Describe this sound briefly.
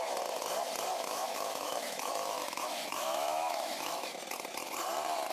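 A row of sharp knocks.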